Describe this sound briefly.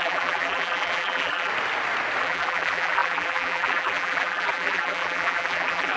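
Large audience clapping in sustained, steady applause, with a few voices faintly audible over it.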